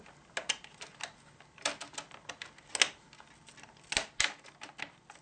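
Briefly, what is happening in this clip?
Plastic screen bezel of a Lenovo T500 laptop being prised off the display lid by hand: scattered small clicks and crackles at irregular intervals as it comes loose.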